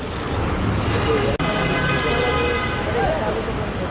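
Street traffic rumble with a car horn sounding steadily for about a second and a half near the middle.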